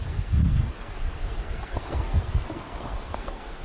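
Wind rumbling on the microphone of a handheld camera, with a bump about half a second in and a faint run of high chirps in the first second.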